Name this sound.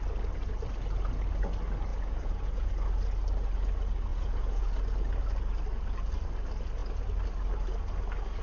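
rain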